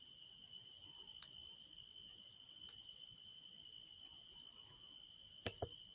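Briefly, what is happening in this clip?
Sharp clicks from the buttons of a Pulsar Thermion 2 XP50 thermal riflescope as its menus are scrolled.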